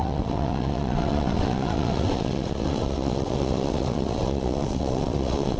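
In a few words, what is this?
car engine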